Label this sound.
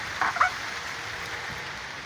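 rain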